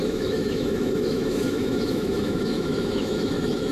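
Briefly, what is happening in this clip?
Model steam boat's engine running, a steady low noise that grows louder as the boat comes in close.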